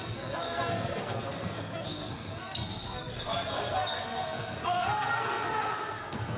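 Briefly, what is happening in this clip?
Basketball game in an echoing gym: the ball bouncing on the hardwood court as it is dribbled, with players and spectators calling out.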